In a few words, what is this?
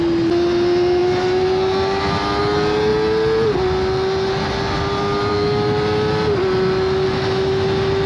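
motorcycle engine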